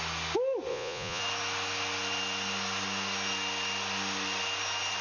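Steady whirring machine noise with a low hum, a fan or motor running without let-up. It dips briefly about half a second in, and the hum shifts slightly just after.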